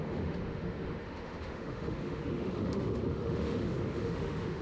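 Wind buffeting the microphone on a fishing kayak on open water: a steady low noise, with a few faint small clicks above it.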